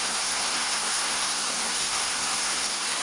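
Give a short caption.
Ridable-scale live steam locomotive running along the track: a steady hiss of steam mixed with running noise.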